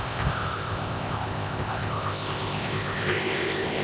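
Steady traffic noise from a nearby highway: a continuous rush with a low hum, growing slightly louder toward the end.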